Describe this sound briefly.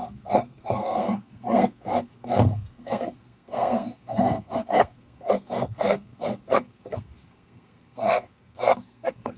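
Ink pen strokes on drawing paper.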